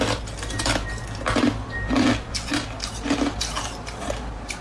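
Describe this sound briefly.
Hard clear ice being bitten and chewed, a steady run of sharp cracks and crunches coming in quick clusters.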